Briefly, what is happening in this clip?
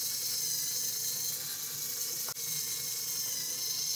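Small LEGO electric motor whirring steadily through a 9-to-1 plastic gear reducer, driving the crank linkage that flaps a LEGO owl model's wings.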